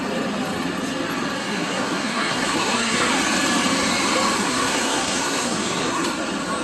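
Steady background hubbub of many voices, with no single clear speaker standing out.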